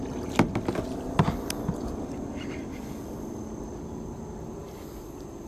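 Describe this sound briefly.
Kayak paddle strokes in the water as the kayak is paddled backward: splashing and dripping.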